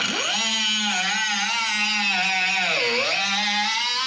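Angle grinder cutting into a metal mounting bracket. Its whine climbs as the disc spins up, then holds steady over a loud hiss of the cut. It sags about three seconds in as the disc bogs under load, then climbs again near the end.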